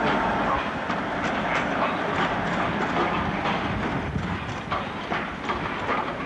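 British Rail Class 56 diesel locomotive running past at close range, its wheels clattering rapidly over the rail joints, the sound easing slightly near the end.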